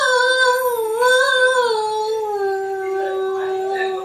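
A woman singing one long held vowel without words. The pitch wavers and slides gently down over the first two seconds, then holds steady on a lower note.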